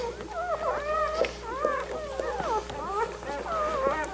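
Several newborn German Shorthaired Pointer puppies squeaking and whimpering over one another while they nurse, with high, wavering cries overlapping without a break.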